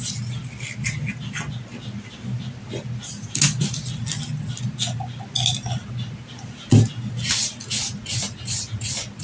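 Small handling clicks as a jar of paint is opened, a knock about seven seconds in as the jar is set on the table, then a paintbrush brushing black paint onto cardboard in short strokes, about two or three a second.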